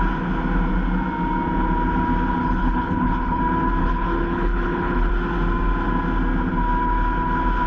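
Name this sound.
electric motorcycle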